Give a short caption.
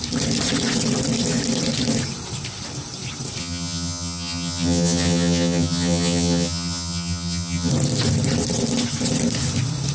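Kitchen tap running into a sink while fish are rinsed and cleaned under the stream.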